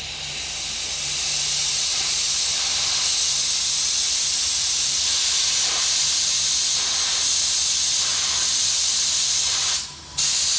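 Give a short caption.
Gravity-feed paint spray gun hissing with compressed air as paint is sprayed.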